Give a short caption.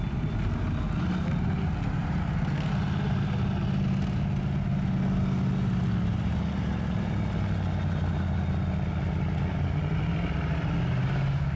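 Engine of a tracked military vehicle running steadily under load as it drives off-road through mud.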